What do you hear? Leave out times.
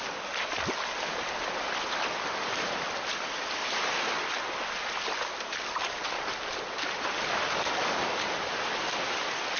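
Waves washing in and receding.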